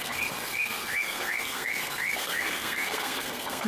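A songbird singing a quick series of about nine rising whistled notes, about three a second, faint over quiet outdoor background.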